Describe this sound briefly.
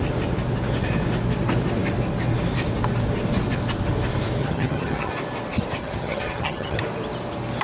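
Small poodle panting and making small vocal sounds while nosing and pushing a tetherball.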